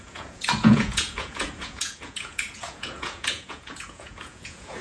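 Eating rice cake soup: slurping and chewing, with spoons and chopsticks clicking against the bowls, the loudest slurp about half a second in.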